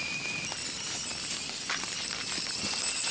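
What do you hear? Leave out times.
Charcoal and wood fire crackling and popping under a spit-roasted crocodile.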